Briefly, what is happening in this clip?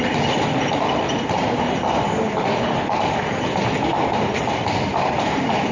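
Hard steps clopping irregularly on stone paving over a steady hum of street noise.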